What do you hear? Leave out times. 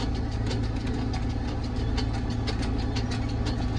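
Farm tractor's diesel engine running under way, heard from inside the cab, with steady fast rattling and clatter.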